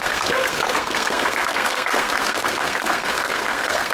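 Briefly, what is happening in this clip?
Audience applauding.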